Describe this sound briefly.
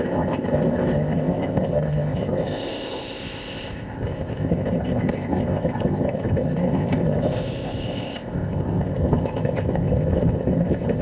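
Scuba diver breathing through a regulator underwater.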